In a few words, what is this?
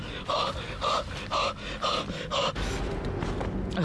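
breathing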